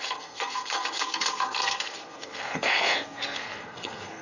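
Light metal-on-metal clinks and taps as steel tappets are handled and worked in the lifter bores of a 6.7 Cummins engine block, a quick run of sharp clinks followed by a louder scrape about two and a half seconds in.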